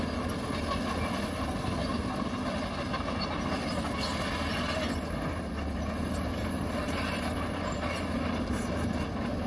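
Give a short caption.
Crawler bulldozer at work.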